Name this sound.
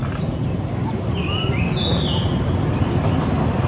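bird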